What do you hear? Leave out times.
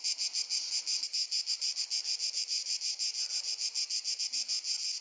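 Chorus of summer insects: a loud, steady, high-pitched buzz made of fast, even pulses that go on without a break.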